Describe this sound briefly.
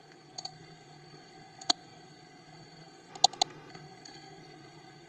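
Computer mouse clicking: about ten faint, short clicks, single and in quick pairs, scattered over near-silent room tone.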